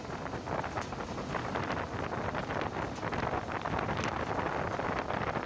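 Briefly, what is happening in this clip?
A vehicle driving steadily on a dirt and gravel road: a continuous rush of tyre and road noise with wind buffeting the microphone, dotted with frequent small clicks and rattles.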